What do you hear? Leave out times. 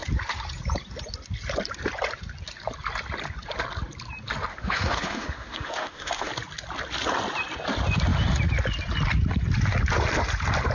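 Dogs splashing and wading into a pond.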